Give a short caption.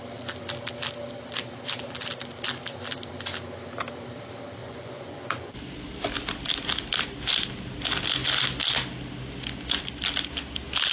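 Rapid clacking of a 3x3 speedcube's layers being turned fast in a speedsolve, here a Valk 3 M stickerless cube.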